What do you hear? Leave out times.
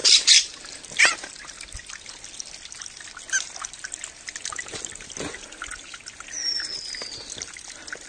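Wild birds at a hillside bathing pool: two short whistled calls gliding down in pitch and a few sharp clicks.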